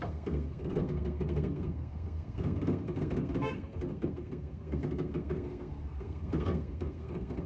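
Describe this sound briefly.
A car driving slowly over a rough dirt track, heard from inside: a steady low engine and road rumble with frequent knocks and rattles as it rides the bumps.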